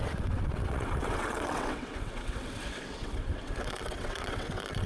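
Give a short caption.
Mountain bike riding over a dirt and gravel trail: tyres crunching on the loose surface, with the chain and drivetrain ticking and rattling, a drivetrain the rider says is rubbing a little after a makeshift trail fix to the shifting.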